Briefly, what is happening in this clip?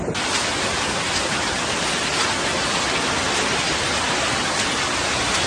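Steady rushing hiss of floodwater pouring down a street.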